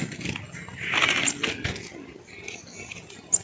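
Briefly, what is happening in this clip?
Slowed-down wing and feather sounds of a chickadee as it flutters onto a hand and settles, lowered in pitch into deep breathy whooshes. They come in separate bursts.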